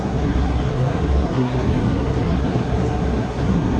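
Cabin noise of a Porter Airlines De Havilland Dash 8 Q400 turboprop airliner: a steady, loud drone of the engines and propellers, with a low hum and a constant tone above it.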